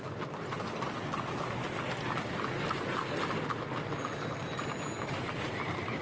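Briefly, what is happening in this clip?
A dense, continuous clatter of many quick knocks over a steady hiss.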